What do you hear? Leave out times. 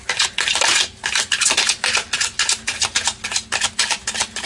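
A tarot deck being shuffled by hand.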